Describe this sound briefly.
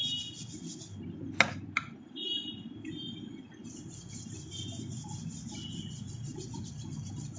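Thick paintbrush scrubbing paint across paper mounted on cardboard, a continuous rough rubbing.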